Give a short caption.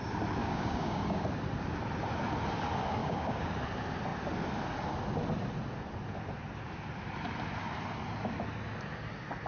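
Road traffic: a steady low engine hum.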